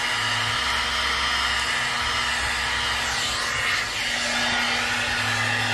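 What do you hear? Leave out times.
Electric heat gun blowing steadily as it shrinks heat-shrink tubing over a soldered butt splice.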